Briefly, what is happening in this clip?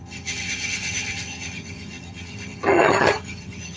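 A wire-mesh skimmer scrapes and sifts through the salt in a metal kadai, lifting out dry-roasted black chickpeas.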